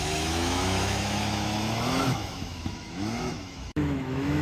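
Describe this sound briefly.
Can-Am Maverick X3 Turbo RR side-by-side's turbocharged three-cylinder engine running and revving, its pitch rising and falling.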